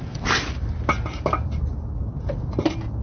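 Metal clinks and rattles of an adjustable oil filter wrench being handled and fitted, a handful of short sharp taps spaced over the seconds, over a low steady rumble.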